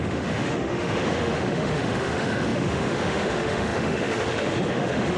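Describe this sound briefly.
Double-stack intermodal freight train's well cars rolling past at close range: a loud, steady rush of steel wheel and rail noise.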